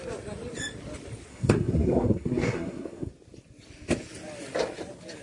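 Indistinct voices of people talking nearby, loudest about one and a half to two and a half seconds in, with a sharp knock about four seconds in.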